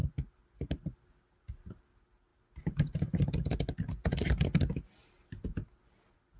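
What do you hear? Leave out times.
Typing on a computer keyboard in bursts of quick keystrokes.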